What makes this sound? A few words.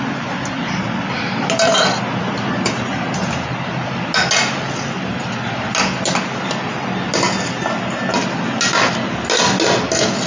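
spoon and pot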